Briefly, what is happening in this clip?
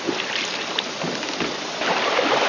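Double-bladed kayak paddle strokes splashing in a flowing creek over the steady rush of moving water.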